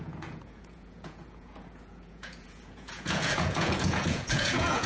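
A plastic pitcher of iced tea is lifted with a few light knocks. From about three seconds in comes loud, irregular sloshing and gulping as it is drunk straight from the pitcher.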